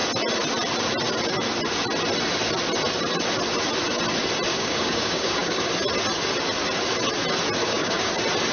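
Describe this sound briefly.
DAMA GMDC-3100 high-speed CNC drilling and cutting machine cutting into a metal plate under external mist cooling: a dense, steady hiss with a steady hum underneath, unchanging in level.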